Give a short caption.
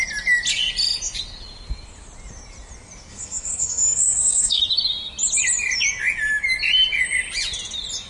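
Garden birdsong: songbirds singing short, varied chirping phrases one after another, with brief gaps, over faint low background noise.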